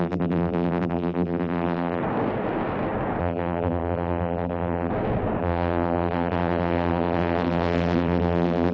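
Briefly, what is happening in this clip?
Jet roar of an F-22 Raptor's twin Pratt & Whitney F119 turbofans as it manoeuvres overhead: a steady rumbling roar.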